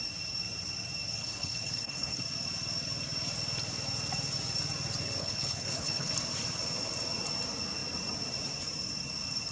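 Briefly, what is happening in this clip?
Insects droning steadily in two high, even tones, over a low rumble, with a couple of faint clicks.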